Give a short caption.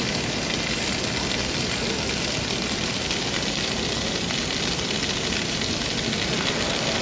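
Water spraying from a standpipe and falling like rain onto porous Flexi-Pave pavement: a steady hiss of droplets striking the surface, with faint scattered ticks.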